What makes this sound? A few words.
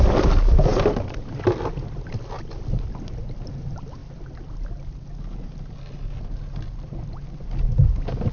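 duck decoys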